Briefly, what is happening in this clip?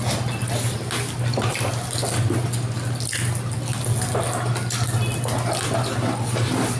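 Wet chewing and lip-smacking of people eating afritada and rice by hand, with scattered short clicks and smacks, over a steady low hum.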